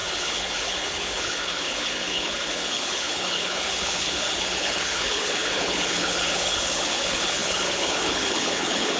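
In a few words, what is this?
floor sander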